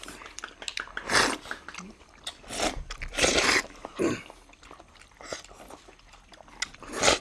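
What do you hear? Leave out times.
People slurping and sucking up kheer (rice pudding) straight from their plates with their mouths, no hands. The sound comes in short, irregular bursts, a dozen or so.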